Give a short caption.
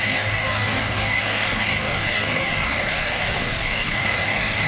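Case IH 8120 combine running steadily while harvesting corn with an 8-row corn head: a constant low diesel drone with a thin, steady high whine on top.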